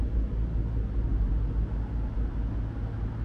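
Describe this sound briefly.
A vehicle engine running nearby with a low, steady hum that gradually fades away, over general city street noise.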